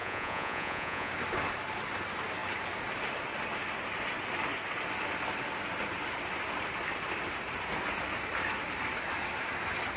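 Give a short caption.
Running water rushing and splashing steadily into a fish pond, a continuous even hiss that doesn't let up.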